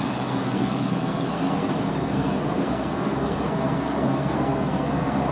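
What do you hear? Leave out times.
City street traffic ambience: a steady low engine hum from vehicles close by, over the general noise of passing traffic.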